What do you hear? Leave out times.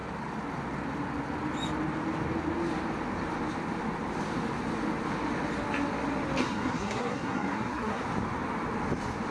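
Steady background hum of road traffic.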